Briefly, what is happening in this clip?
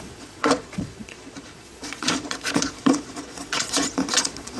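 A kitten batting at and scrambling after a dangled rope inside a carpeted cat tower: scattered knocks and thumps.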